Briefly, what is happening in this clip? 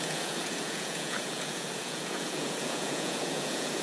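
Sea surf breaking and washing over rocks below, a steady rush of white water.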